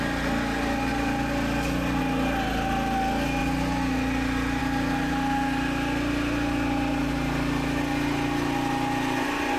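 Engine of a Brouwer ride-on lawn roller running at a steady speed: an even drone with a constant higher whine over it.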